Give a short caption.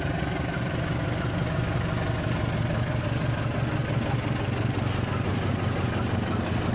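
Diesel-electric locomotive hauling a passenger train past at low speed.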